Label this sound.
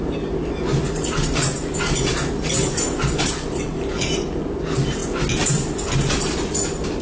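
dog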